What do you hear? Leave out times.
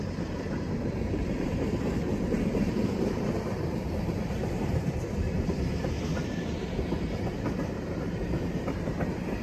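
Norfolk Southern freight train passing.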